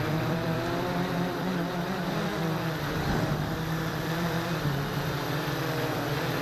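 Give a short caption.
Cheerson CX-20 quadcopter's brushless motors and propellers heard from the camera mounted on the drone: a steady loud hum made of several pitches that bend up and down together as the motors speed up and slow down in flight.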